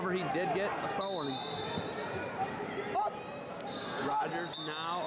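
Several people shouting and calling out over one another across a large arena hall. A steady high-pitched tone hangs underneath, and a couple of short thumps come through partway in.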